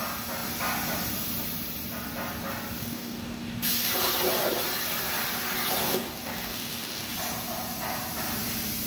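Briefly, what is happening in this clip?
Hypertherm Powermax 105 air plasma torch on a CNC cutting table cutting steel plate: a loud hiss that swells in three short spells, each starting and stopping abruptly.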